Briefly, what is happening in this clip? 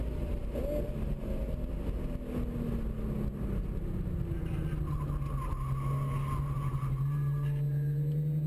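Hyundai Genesis Coupe's 3.8-litre V6 heard from inside the cabin, running at high revs.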